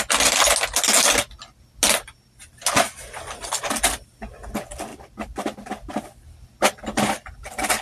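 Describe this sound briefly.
Plastic makeup items clattering and rattling as they are rummaged through in a plastic basket and drawers.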